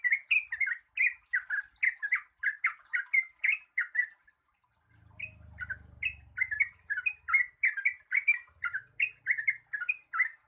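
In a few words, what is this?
bulbul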